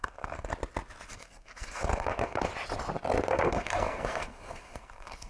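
Pages of a hardcover picture book being handled and turned: papery rustling and crinkling, with two louder swishes in the middle.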